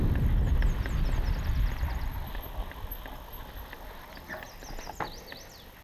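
Low rumbling wind and riding noise from a mountain bike rolling over a grassy dirt trail, with a few sharp knocks, fading steadily away. A run of high, falling chirps comes through the rumble, more of them near the end.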